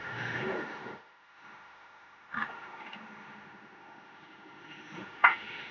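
Nissan Patrol GR off-road engine revving briefly, then running low and steady as the 4x4 comes back down a steep sand slope. Two sharp knocks break in, the louder one near the end.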